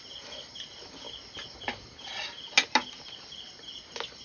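Crickets chirping in a steady pulsing trill, with a few short sharp clicks over it, the loudest a quick pair near the middle.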